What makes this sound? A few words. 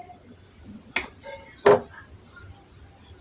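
marker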